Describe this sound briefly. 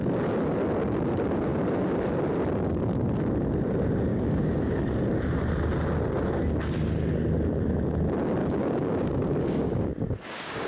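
Wind rushing over a camera microphone in freefall.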